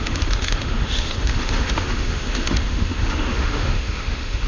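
Wind buffeting a chest-mounted GoPro's microphone as a Transition Patrol mountain bike rolls fast down a dirt flow trail, with tyre noise and frequent short clicks and rattles from the bike.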